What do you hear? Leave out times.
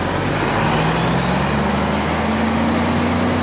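A Detroit Diesel Series 60 14-litre inline-six turbo diesel engine runs at idle.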